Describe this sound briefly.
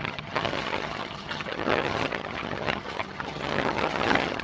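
Large polyethylene tarp crinkling and rustling as it is shaken out and folded by hand, coming in uneven swells.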